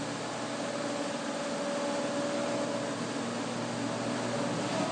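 Automatic car wash running: a steady, loud hiss of high-pressure water spray with a steady machine hum underneath.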